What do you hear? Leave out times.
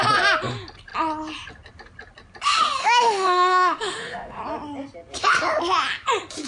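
A baby laughing in three loud bouts of belly laughter, set off by playing with a person's bare feet.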